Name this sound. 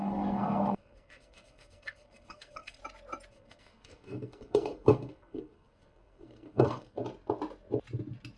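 metalworking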